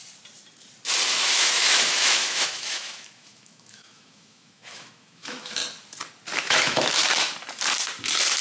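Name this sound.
wrapping paper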